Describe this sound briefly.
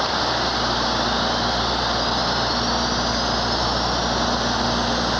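SR-71's Pratt & Whitney J58 jet engine spooling up: a steady rush over a low hum.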